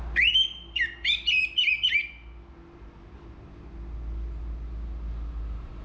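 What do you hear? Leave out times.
Orange-headed thrush singing.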